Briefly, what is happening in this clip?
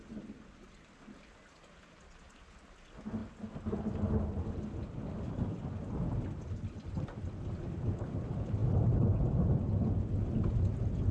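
Rolling thunder comes in long waves over steady rain.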